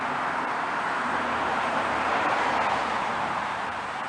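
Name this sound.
ambient noise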